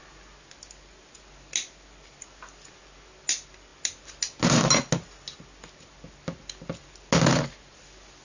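Metal hand tools and a vacuum cleaner's wheel axle being handled on a plastic tub lid: scattered sharp clicks and taps, with two louder clattering knocks about four and a half and seven seconds in, and a quick run of clicks near the end.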